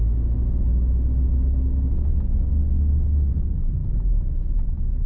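Steady, low engine and road noise heard inside the cab of a VW T6.1 camper van while it is driven along.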